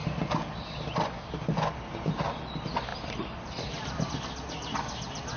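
A horse's hooves cantering on sand arena footing: a dull thud about every 0.6 s, thinning out in the second half as the strides slow.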